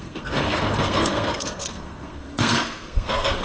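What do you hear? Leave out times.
A cloth rubbing and wiping over a Ford 5000 tractor's painted engine block, with scattered clicks and knocks of handling.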